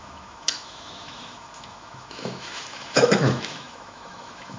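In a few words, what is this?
throat clearing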